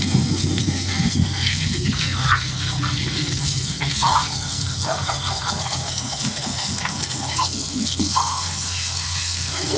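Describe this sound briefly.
Water spraying steadily from a hand-held hose nozzle into the base pan of a vertical PTAC air-conditioning unit, splashing on the metal as it washes out dirt.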